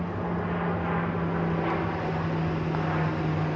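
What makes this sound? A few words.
engine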